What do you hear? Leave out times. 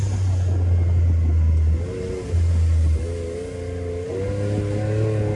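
Can-Am Maverick X3 side-by-side's turbocharged three-cylinder engine, heard from the driver's seat while driving a dirt track. The engine note rises and falls with the throttle.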